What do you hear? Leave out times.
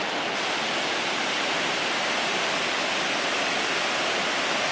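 Water pouring down a dam's stepped concrete spillway: a loud, steady rush of aerated white water.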